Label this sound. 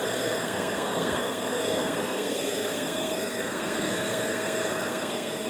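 vacuum cleaner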